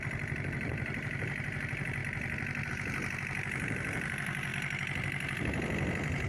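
Open wooden fishing boat's inboard engine running steadily under way, a fast, even pulsing drone.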